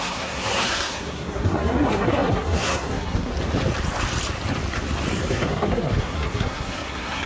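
Wind buffeting the microphone over the rush of waves and water along the hull of a sailboat under sail, with a few louder surges; it cuts off abruptly near the end.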